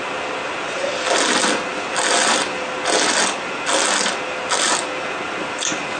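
A wine taster drawing air through a mouthful of red wine to aerate it: five short slurping hisses under a second apart, then a light tick near the end.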